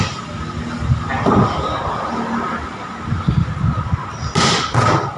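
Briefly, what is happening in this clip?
A volleyball struck by players' hands and forearms during a rally.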